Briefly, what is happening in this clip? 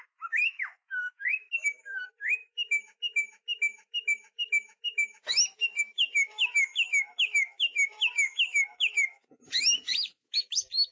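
Male green leafbird (cucak ijo) singing.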